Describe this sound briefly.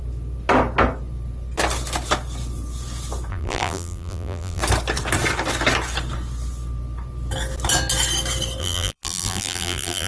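Wire whisk stirring and clinking against a stainless steel pot as rice flour is whisked into water.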